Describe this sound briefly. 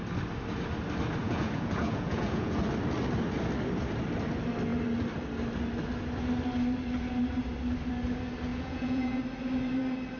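Train running at the platform.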